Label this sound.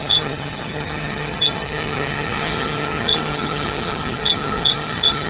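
monitor beep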